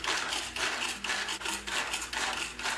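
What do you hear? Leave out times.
Small red pull-cord hand chopper.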